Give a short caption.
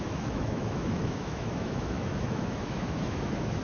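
Whitewater of a river rapid rushing, a steady loud rush of water noise.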